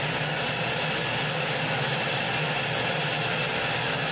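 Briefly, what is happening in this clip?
Steady drone of a motor-driven cleaning machine with a thin steady whine.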